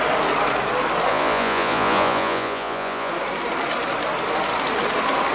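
H0-scale model freight train of coal-loaded hopper wagons rolling steadily along the layout's track, its wheels rattling and clicking over the rails, with voices murmuring in the background.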